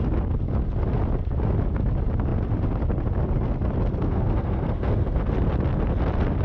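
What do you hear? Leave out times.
Light aircraft's piston engine and propeller running steadily while the plane taxis on grass, heavily mixed with wind buffeting the microphone.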